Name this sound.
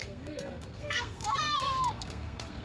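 children playing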